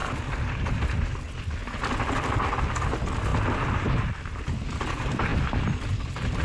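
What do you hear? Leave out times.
Wind buffeting the microphone over the rumble of mountain bike tyres rolling on a rocky dirt trail, with the bike rattling and knocking over bumps.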